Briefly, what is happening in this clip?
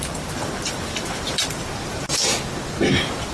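Someone eating noodles: scattered small clicks and taps of a utensil on the dish, with a few short noisy bursts.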